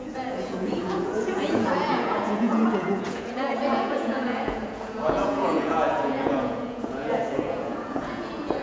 Alone on the funicular getting to the castle. Once arrived, I walk across a group of students and finally walk outside with a view on the valley